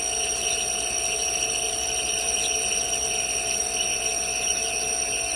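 Steady hum and hiss with faint peeping from young chicks in a brooder.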